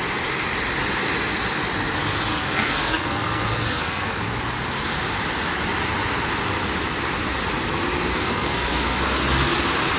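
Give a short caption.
Street traffic on a wet road: a steady hiss of tyres on wet asphalt, with the hum of passing engines swelling and fading several times.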